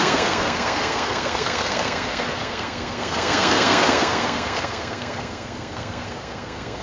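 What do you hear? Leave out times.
Ocean surf: waves breaking and washing in.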